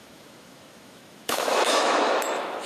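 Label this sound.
pistol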